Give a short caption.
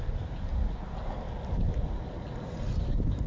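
Pondside outdoor ambience.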